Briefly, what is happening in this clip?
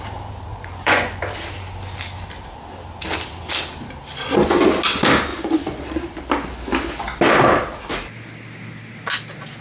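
Irregular metallic clinks and clatter of steel router-bit parts (slot-cutter arbors, bearings, nuts) being picked up and set down, some in quick little runs.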